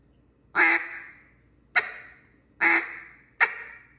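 Duck call blown by mouth practising the two-note bouncing hen: a hen quack, then a short clipped tick, then another quack and tick, with about a second's pause between notes, and a further quack starting near the end.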